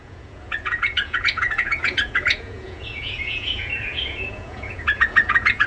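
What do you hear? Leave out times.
White-eared bulbul singing in a rough voice.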